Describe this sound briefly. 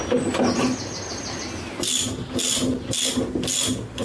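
A socket ratchet clicking as bolts are undone from a mower cutting deck's rear hanger.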